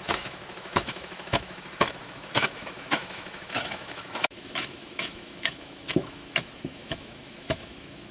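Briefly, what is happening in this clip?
A long-handled hoe chopping into stony soil.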